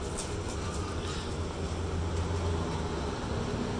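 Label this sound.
footsteps on gravel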